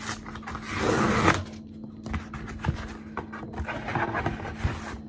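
Cardboard mailer being torn open by hand: a loud tearing rip about a second in, followed by scattered scraping and crinkling of the cardboard as it is pulled apart.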